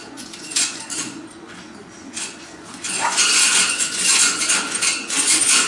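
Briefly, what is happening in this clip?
Metal clinking and rattling in a wire birdcage as a Timneh African grey parrot jostles its hanging toy.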